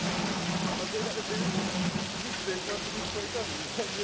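Very heavy rain, a cloudburst, falling on a paved street: a loud, dense, steady hiss.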